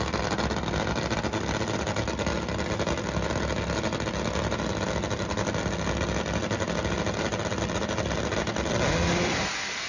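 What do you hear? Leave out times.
Nitro-burning Top Fuel drag motorcycle engine running just after being fired up.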